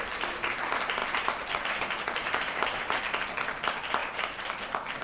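Audience applauding: many people clapping together, dying down near the end.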